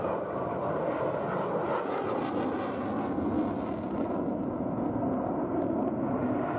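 USAF F-16 fighter jet's engine noise as it flies its aerobatic display: a loud, steady rushing roar with no break.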